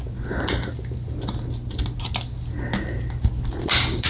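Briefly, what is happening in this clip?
Small clicks and rubbing as a rubber gasket is worked by hand onto a plastic ATV tail-light housing.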